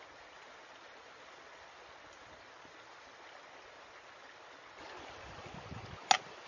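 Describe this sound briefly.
Steady rush of flowing stream water.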